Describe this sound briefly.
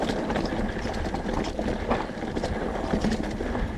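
Mountain bike descending a loose, rocky trail: tyres crunching over gravel and stones, with a steady clatter of the bike rattling over rocks.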